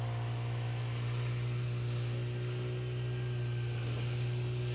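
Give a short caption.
Outboard motor driving an inflatable dinghy at steady cruising speed: a steady drone over rushing noise.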